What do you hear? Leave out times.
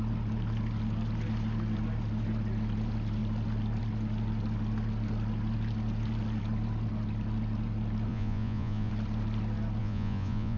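Bass boat's outboard motor running at a steady cruising speed, a constant low hum over the rush of water along the hull and wind.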